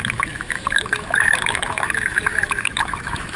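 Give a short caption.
River water splashing and lapping right against a camera at the waterline beside a wooden rowboat being rowed.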